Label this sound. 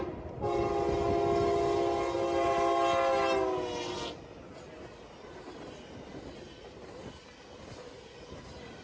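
freight train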